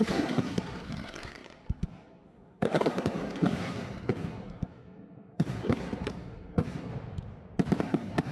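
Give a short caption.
A fireworks display going off in repeated volleys.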